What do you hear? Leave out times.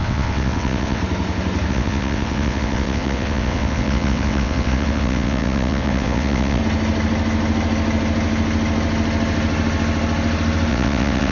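Štore 404 tractor's diesel engine running steadily while driving.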